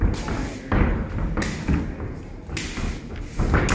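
Punches landing on a trainer's hand pads during pad work: sharp slaps and thuds at an irregular pace, about six in four seconds, some coming in quick pairs.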